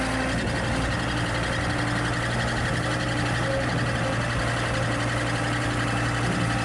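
Case 1845 skid steer's engine running steadily while the machine drives and raises its loader arms.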